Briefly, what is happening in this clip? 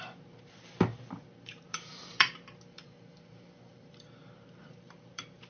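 Eating sounds: metal chopsticks clicking against a plate and bowl, with chewing, over a faint steady hum.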